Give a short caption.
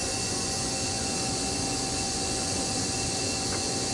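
Agie Agietron Advance CNC die-sinking EDM machine running under power: a steady hum and hiss.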